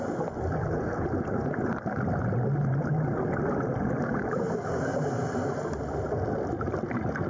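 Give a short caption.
Scuba diver breathing through a regulator underwater.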